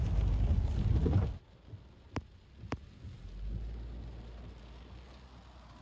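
Rain and floodwater being churned and splashed by vehicles driving through a flooded street, loud, with a heavy low rumble. About a second in it cuts to a much quieter vehicle cab, with a low steady engine hum and two sharp taps.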